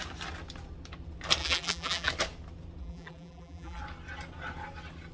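Plastic bag of shredded cheese crinkling and rustling as the cheese is shaken out into a skillet of cream sauce, a quick run of crackles over the first two and a half seconds. After that it goes quieter as a wooden spoon stirs the cheese into the sauce.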